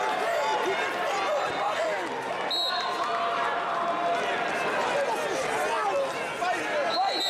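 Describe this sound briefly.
Arena crowd at a wrestling tournament: many people shouting and yelling at once in a large echoing hall, with short shrill whistle blasts now and then from referees on the mats.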